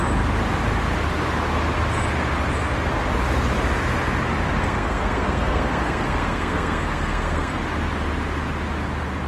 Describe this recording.
Recording of the s Gravendijkwal´s tunnel. Cars of different types and sizes. Recorded with zoom H8